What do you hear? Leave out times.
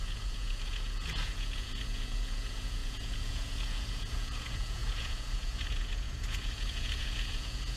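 Motorcycle engine running steadily at road speed, mixed with heavy wind rush over the microphone.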